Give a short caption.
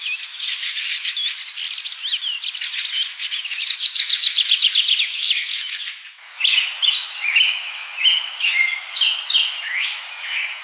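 Small birds chirping and twittering in quick, varied notes.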